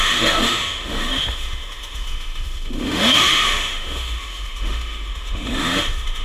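Small dirt bike engine running, revved up and back down three times: near the start, about three seconds in, and near the end.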